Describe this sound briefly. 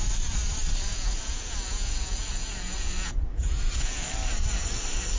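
Angle grinder with a masonry blade cutting a groove into a brick chimney at roof level, the groove that will take the bend of the flashing.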